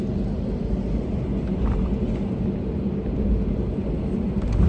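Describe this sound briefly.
Cabin noise of an Airbus A320-family jet airliner taxiing after landing: a steady low rumble of the engines at idle and the wheels rolling over the taxiway, with a faint steady hum.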